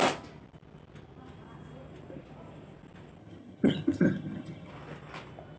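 A woman's short, sharp breathy sounds from the nose and throat while she tickles the inside of her nostril with a cotton-tipped toothpick to bring on a sneeze. One loud burst comes just after the start, then two or three shorter ones about four seconds in.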